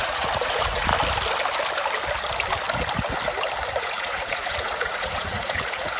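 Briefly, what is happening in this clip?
Shallow stream babbling steadily over stones and small riffles.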